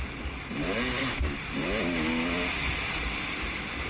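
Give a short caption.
Motocross dirt bike engine heard from the rider's helmet, revving up and dropping back again and again as he works through corners and straights.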